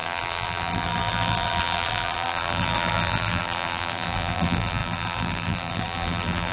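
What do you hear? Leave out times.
A motor runs steadily with a high whine whose pitch wavers slightly, over an irregular low rumble.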